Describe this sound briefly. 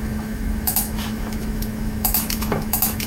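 Scattered computer keyboard taps and mouse clicks, irregular and fairly faint, over a steady low hum.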